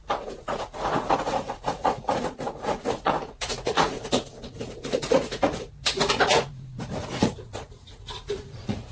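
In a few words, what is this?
hand tools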